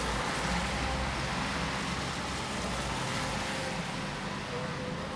Stepney Bank, Newcastle upon Tyne, UK - Stepney Bank
Walking Festival of Sound
13 October 2019
Sounds of Bar and traffic